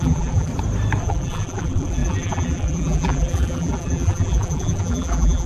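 Insects trilling in a steady, high, finely pulsing tone, with footsteps on grass and scattered light clicks over a low steady hum.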